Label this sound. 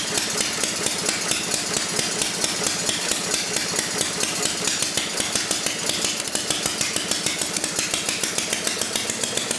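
stationary engine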